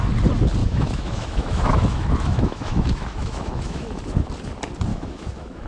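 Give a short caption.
Hoofbeats of ridden horses on a soft, leaf-covered woodland track, under a heavy rumble of wind buffeting an action camera's microphone mounted on the rider.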